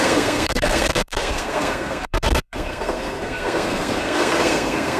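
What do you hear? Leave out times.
A train rolling steadily past, its cars and wheels running over the rails, with wind buffeting the microphone.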